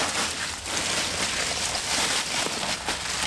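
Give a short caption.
Ice cubes pouring from a bag into a soft-sided cooler: a steady, dense clatter of cubes tumbling onto ice.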